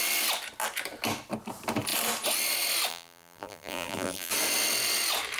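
Milwaukee Fuel cordless impact driver with a T27 Torx bit running in several short bursts, backing screws out of a leaf blower's plastic engine cover.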